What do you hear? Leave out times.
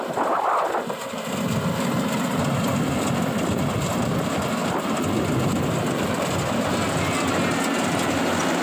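Tracked rice combine harvester running in the paddy, a loud steady rumbling noise.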